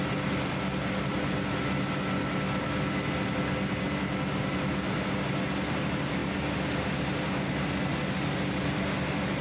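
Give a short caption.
Large diesel engine running steadily at a constant speed, a fire engine working its pump.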